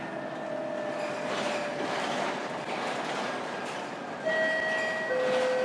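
Scania K230UB bus's engine and ZF 6HP502C automatic gearbox heard from inside the cabin, whining as the bus pulls. A little past halfway it suddenly gets louder with a sharper whine, and about a second later the whine steps down in pitch at a gear change.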